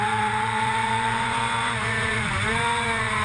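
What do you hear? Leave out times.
Sport motorcycle engine pulling hard on a racetrack, its pitch climbing and falling through the gears.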